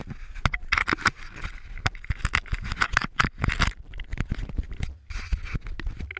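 Handling noise on a GoPro camera being fitted onto a ski: rapid knocks, clicks and scrapes against the camera housing and mount. They stop abruptly about two-thirds of the way through, leaving it almost quiet.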